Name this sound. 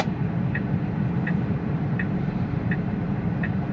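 turn signal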